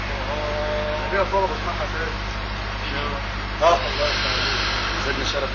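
A steady low electrical hum from a live public-address system, with faint, scattered voices from the listening crowd.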